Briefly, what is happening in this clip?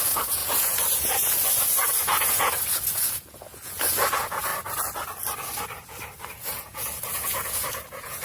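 Pointer dog panting hard, a rapid run of breaths, with rustling of tall grass.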